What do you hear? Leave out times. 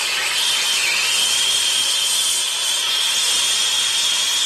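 An acetylene torch.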